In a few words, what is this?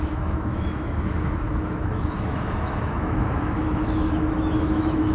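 ambient hum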